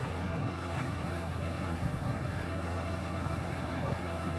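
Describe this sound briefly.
The engine of a manhole-cutting rig's carrier vehicle running steadily.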